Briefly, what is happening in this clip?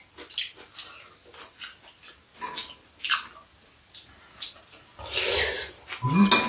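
Metal spoons clicking and clinking against ceramic soup bowls, with sips and slurps of soup.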